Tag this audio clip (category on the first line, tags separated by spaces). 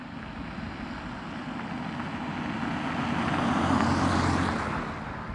Sound effects > Vehicles
moderate-speed car studded-tires wet-road asphalt-road